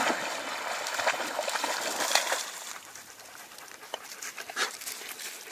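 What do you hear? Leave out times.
A dog panting close by, with scattered clicks and scuffs of paws on a gravelly shore.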